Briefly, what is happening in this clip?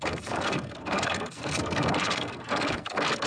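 Heavily distorted, effects-processed commercial soundtrack.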